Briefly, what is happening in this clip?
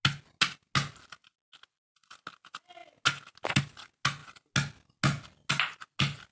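Stone pestle pounding chunks of fruit in a granite mortar.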